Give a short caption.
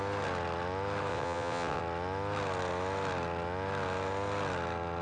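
Backpack petrol brush cutter running at high speed while cutting grass.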